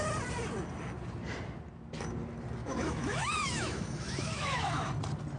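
Zipper on a van's mesh door screen being run by hand, in three long strokes that rise and fall in pitch: one at the start and two more in the second half.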